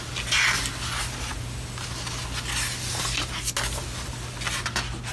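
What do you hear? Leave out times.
Glossy pages of a hardback book being turned one after another: several short papery swishes.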